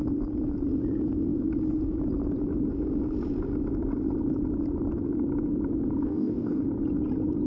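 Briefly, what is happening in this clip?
Steady, loud rumble of wind and road noise picked up by a bicycle-mounted camera while riding, with a constant low drone and no break in it.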